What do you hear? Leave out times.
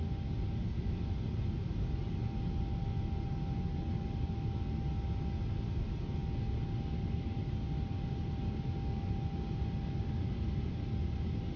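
Cabin noise of a Boeing 777-300ER at takeoff power, heard beside its GE90-115B engine: a loud steady rumble with a steady whine held through liftoff and the initial climb.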